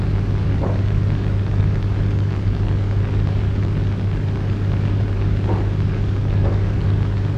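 Steady hiss and low mains hum of an old film soundtrack's background noise, with no speech; a few faint brief sounds come and go in it.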